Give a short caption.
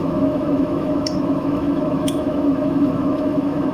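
A steady hum of several fixed pitches, with a few faint soft clicks and smacks from biting and chewing a sandwich.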